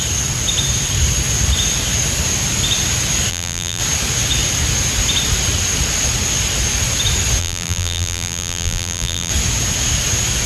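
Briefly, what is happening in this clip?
Insects droning in a steady high tone.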